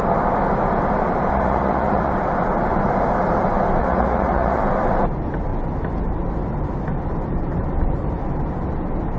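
Steady road and engine noise heard from inside a moving car; it drops a little and changes character about four and a half seconds in.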